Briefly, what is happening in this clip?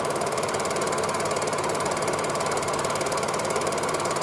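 Cine film projector running with a steady, unchanging mechanical noise.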